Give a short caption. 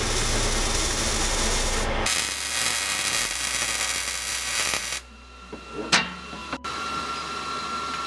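MIG welder arc crackling steadily as steel roll cage tubing is welded, the arc stopping and starting between short runs.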